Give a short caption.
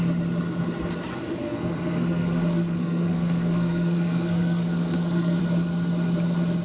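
Cabin noise of a Boeing 737-700 taxiing: the steady hum of its CFM56 engines at idle, with a strong low drone over a constant rush of air and rolling noise.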